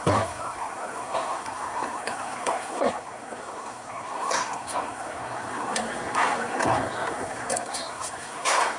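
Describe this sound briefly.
Scattered light metal clicks and clinks of hand tools and locking pliers against the brake caliper and hose fittings.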